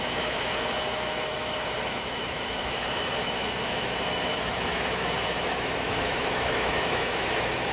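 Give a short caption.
Cooks SW52 band sawmill cutting through a 36-inch-wide stump: its engine running under load with the band blade in the wood, a steady, even noise throughout.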